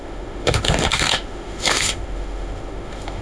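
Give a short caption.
A deck of oracle cards being shuffled by hand: a few short bursts of shuffling.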